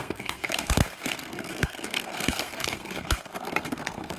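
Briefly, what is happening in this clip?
Plastic blister pack of a diecast toy car crinkling and crackling as it is handled and pulled open by hand, with many sharp clicks and snaps.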